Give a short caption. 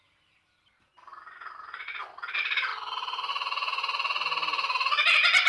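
Laughing kookaburra calling: a low chuckle that builds into loud laughter.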